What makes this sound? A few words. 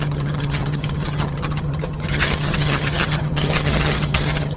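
plastic wrapper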